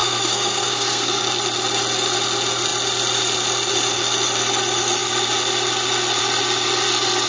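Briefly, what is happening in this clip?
Small wet lapidary saw running steadily with a constant hum while an agate is pushed slowly through the blade.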